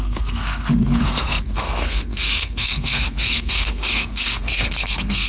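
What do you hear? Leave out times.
Paper towel rubbing and wiping over the plastic body of an HO-scale model locomotive.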